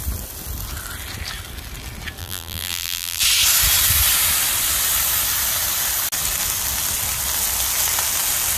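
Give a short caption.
Shredded potatoes and a beef burger patty sizzling in a hot skillet on a Coleman butane camp stove.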